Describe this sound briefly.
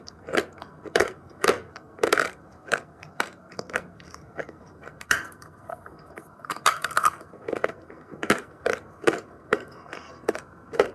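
Close-up crunching of a person biting and chewing chunks of white chalk.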